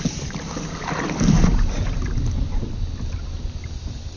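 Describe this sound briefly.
Hands paddling calm water from a stand-up paddleboard, with a run of short splashing strokes as the arms pull the board along.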